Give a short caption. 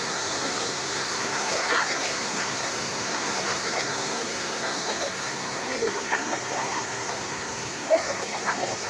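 Waterfall cascading over rock, a steady rushing of falling water.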